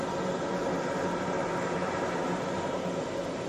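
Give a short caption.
Turboprop engine running at low power while the aircraft taxis and lines up, heard inside the cabin beside the engine: a steady drone with several held tones, with no change in power.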